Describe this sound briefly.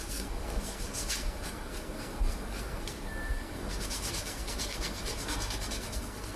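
Hands rubbing over skin during a massage: steady rubbing with irregular low thumps.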